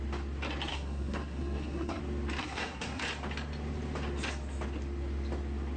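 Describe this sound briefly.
CAT 304E CR mini excavator's diesel engine running steadily.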